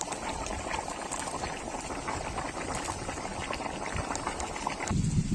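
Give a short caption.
Tilapia fish curry bubbling at a simmer in a karahi, a steady crackle of small popping bubbles.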